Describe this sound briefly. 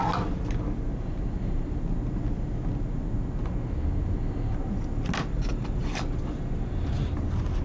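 Trading cards and a hard plastic card holder being handled on a table.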